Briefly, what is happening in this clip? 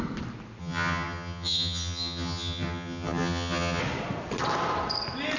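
Squash rally.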